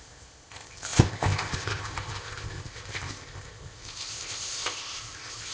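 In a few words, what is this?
kitchen tap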